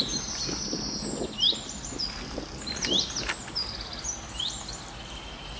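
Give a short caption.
Birdsong from several birds: many short chirps, quick downward-sweeping calls and rapid trills throughout, over a steady low outdoor rumble.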